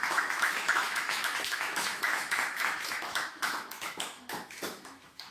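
A small group applauding: steady hand clapping that thins to a few scattered claps near the end.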